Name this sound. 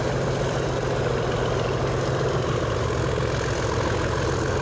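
diesel locomotive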